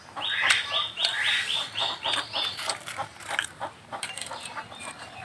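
A bird calling faintly: a quick run of about eight short, high notes, about three a second, that stops about halfway through. Faint clicks and taps sound around it.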